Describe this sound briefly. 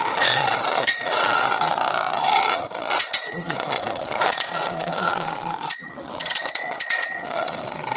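Two metal spinning battle tops whirring and ringing as they spin together in a ceramic plate.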